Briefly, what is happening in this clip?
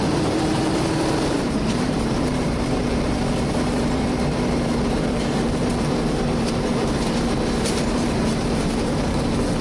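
Volvo B7TL bus's cooling fan whining steadily over the engine and road rumble, heard from inside the passenger saloon.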